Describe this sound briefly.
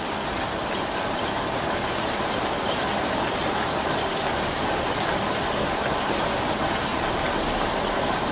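Steady rushing and trickling of aquarium water, slowly growing a little louder.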